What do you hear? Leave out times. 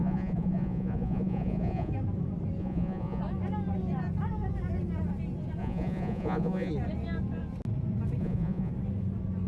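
A steady low engine drone from a motor vehicle on the way to the airport, with people's voices talking over it.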